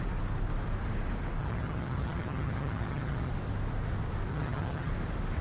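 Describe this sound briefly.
Cessna 182's six-cylinder piston engine and propeller running steadily on final approach, with a rush of airflow over the strut-mounted camera.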